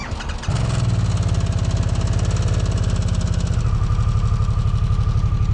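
Harley-Davidson Sportster V-twin engine started on the electric starter: a brief crank, then it catches about half a second in and settles into a steady, pulsing idle.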